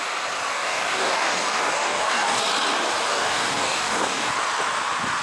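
Distant jet engines of a twin-engine airliner running on the runway: a steady rushing noise that grows louder, peaks about halfway through and then holds.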